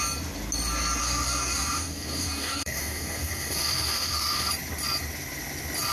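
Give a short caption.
Forged steel masonry-tool blank ground on a spinning abrasive grinding wheel. It gives a high screech that comes and goes as the blade is pressed on and eased off, over the steady low hum of the grinder's motor.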